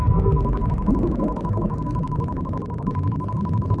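Sound-design drone: a low, rumbling hum under a steady high beep tone that starts just after the beginning and is held without change.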